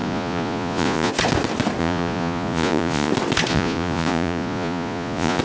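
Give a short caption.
Aerial fireworks display.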